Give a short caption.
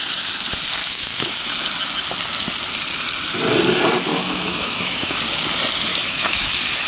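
A pot of salted, vinegared water at the boil with yabbies cooking in it, making a steady hiss and bubbling.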